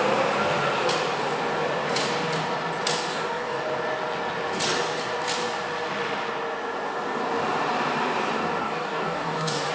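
48-volt BT CBE 2.0T three-wheel electric counterbalance forklift driving and turning: a steady electric drive-motor whine, rising briefly about half a second in, with several sharp clicks.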